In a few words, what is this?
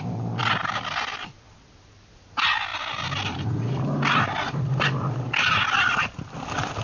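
animal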